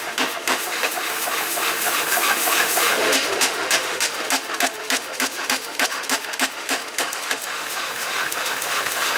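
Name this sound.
power hammer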